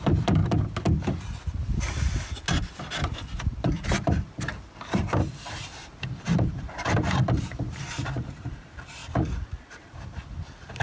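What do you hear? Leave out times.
Wooden slatted chair parts being handled while bolts are fitted through the back: irregular knocks, taps and wood rubbing on wood.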